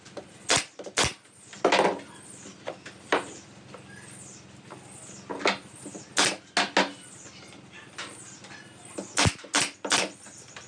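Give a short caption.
Pneumatic brad nailer firing into plywood.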